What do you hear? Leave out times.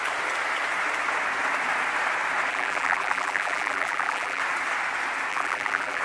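Audience applauding steadily in a large church, many hands clapping without a break.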